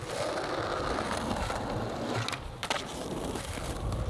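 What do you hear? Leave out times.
Skateboard wheels rolling over pavement with a steady rumble, broken several times by sharp clacks of the board popping and landing.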